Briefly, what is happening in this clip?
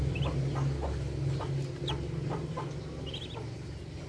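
Newly hatched ducklings peeping, short high cheeps scattered through.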